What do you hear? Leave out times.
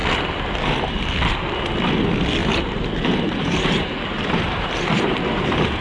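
FR325 inline skate wheels rolling over rough asphalt: a steady gritty rolling noise with regular faint clicks from the strides, and wind rumbling on the microphone.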